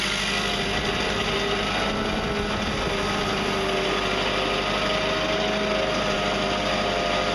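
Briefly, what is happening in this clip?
International Harvester 454 tractor engine running steadily under load while pulling a trailer heaped with dirt.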